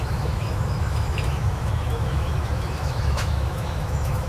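Outdoor field ambience: a steady low wind rumble on the microphone, with faint high insect chirps and a few light clicks.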